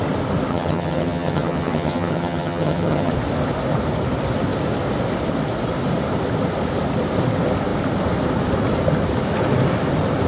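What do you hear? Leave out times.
River water flowing steadily, a constant rushing noise.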